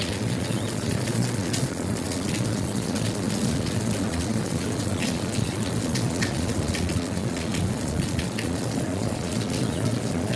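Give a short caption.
Steady rain with scattered drips.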